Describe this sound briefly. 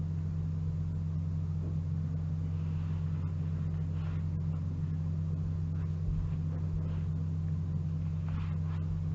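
Steady low droning hum with a few faint, brief rustles.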